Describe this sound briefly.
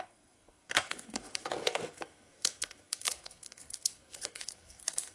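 Plastic shrink-wrap being peeled and torn off a steelbook case, crinkling in rapid, irregular bursts.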